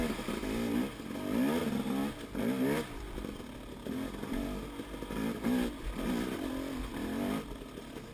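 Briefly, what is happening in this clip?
Dirt bike engine revving up and down as it is ridden over rough ground, pitch rising and falling with the throttle.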